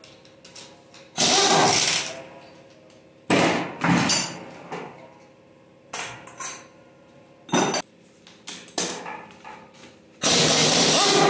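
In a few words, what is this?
hand tools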